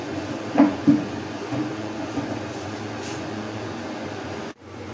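A small motor humming steadily, with two short louder sounds about a second in; the sound cuts out abruptly near the end.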